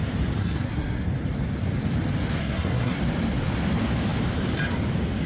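Hot water poured from a small camp-stove pot into a mug, over a steady outdoor rush. Two small clicks come near the end as the pour runs out.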